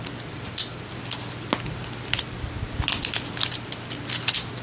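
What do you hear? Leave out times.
Plastic and metal Beyblade parts clicking as the layer, disc and driver are pressed and twisted together by hand: scattered sharp clicks, some in quick little runs, with a brief rustle of handling.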